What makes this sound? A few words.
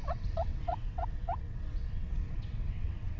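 turkey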